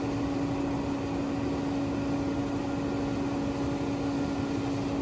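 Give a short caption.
John Deere 9500 combine harvester running steadily while cutting wheat: a constant diesel engine and machinery drone with a steady, unchanging hum.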